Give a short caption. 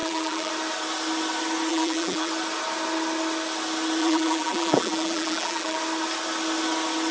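A steady motor hum with a clear low tone, and a few brief sharp crackles of newspaper being handled as plant roots are wrapped for packing.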